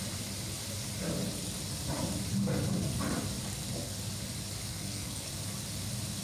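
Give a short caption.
Marinated queen fish fillets sizzling steadily on a hot ridged grill pan, with a few short clicks and taps scattered through.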